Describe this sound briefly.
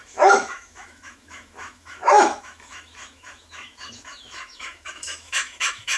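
A dog barking: four quick, high barks.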